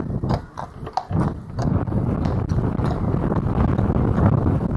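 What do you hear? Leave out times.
Low wind rumble on a moving microphone with scattered knocks and bumps, heard while riding electric scooters over paved paths.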